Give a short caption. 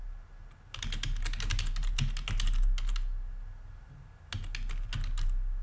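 Typing on a computer keyboard: bursts of rapid key clicks broken by short pauses.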